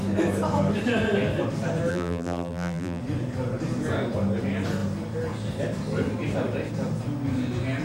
Downtown, Detroit, MI, USA - jacoby's german biergarten
jacoby's german biergarten, 624 brush st, detroit, mi 48226